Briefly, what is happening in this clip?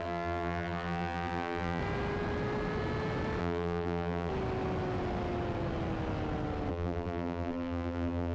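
Sportbike engine heard from the rider's seat.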